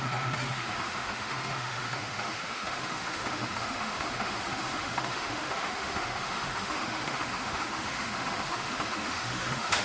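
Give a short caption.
Diesel engine idling steadily, a low even hum.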